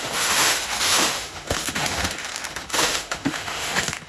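Packaging rustling and crinkling in irregular bursts, with a few sharper crackles, as items are pulled out of a shipping package.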